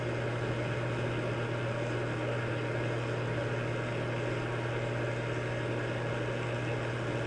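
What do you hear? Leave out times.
Steady machine hum: a constant low drone with an even hiss over it, unchanging throughout.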